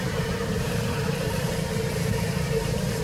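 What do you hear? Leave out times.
A motor running steadily out of sight: a constant low drone with a faint, unwavering hum above it.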